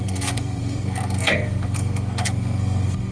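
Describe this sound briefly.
Irregular metallic clicks and clinks of a ratchet and socket working the oil drain plug.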